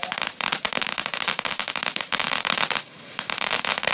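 Ground fountain firework on sand spraying sparks with dense, rapid crackling, coming in spurts with a short lull about three seconds in.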